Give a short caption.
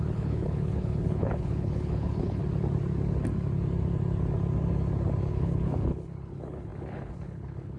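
A motorcycle engine running at road speed, with wind over the microphone.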